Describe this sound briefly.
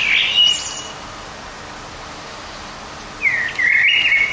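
Small songbird chirping: two spells of quick chirps and short whistles that slide up and down in pitch.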